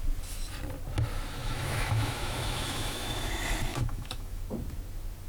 Sound effects > Objects / House appliances
Wooden Drawer 02
drawer, dresser, open